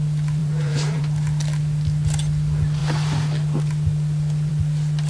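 A steady low hum that does not change, with a few faint scattered clicks and a brief soft rustle a little past the middle.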